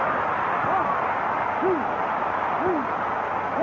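Boxing crowd cheering and shouting after a knockdown, with a voice calling out about once a second in time with the knockdown count.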